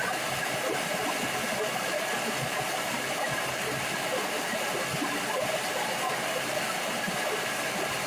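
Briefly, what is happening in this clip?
Thermomix TM6 running at speed 7 to mix cake batter, making a steady rushing noise with no change in pitch.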